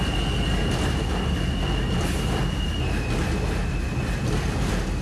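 NYC subway train running along the station platform: a loud low rumble with a steady high whine that steps down slightly in pitch about three seconds in.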